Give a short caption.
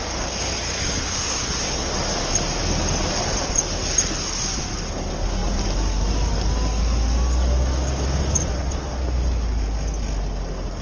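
Willys Jeep engine running with tyre noise on a wet track, heard from inside the soft-top cab.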